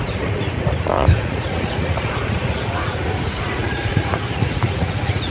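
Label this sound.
birds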